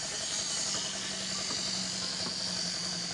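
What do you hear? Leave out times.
Concrete needle vibrator running steadily: an engine drone with a high steady whine above it.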